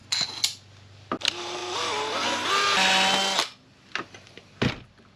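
Cordless drill with a 1/4-inch bit drilling a hole through a black plastic snowmobile ski for about two seconds, its pitch shifting in steps as it cuts. Short handling clicks and knocks come before and after it.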